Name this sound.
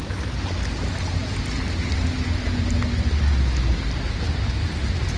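wind and waves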